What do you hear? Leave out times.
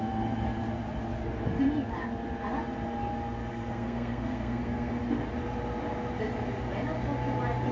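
Cabin noise inside a JR East E231 series electric commuter train under way: steady rumble of wheels on rail.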